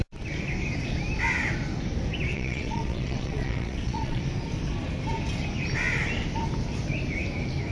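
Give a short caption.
Wild birds calling and chirping over a steady background hum.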